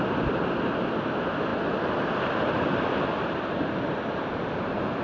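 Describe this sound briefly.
Ocean surf breaking near the shore, a steady rushing noise.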